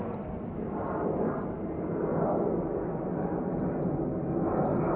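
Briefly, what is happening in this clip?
Wind buffeting the microphone outdoors.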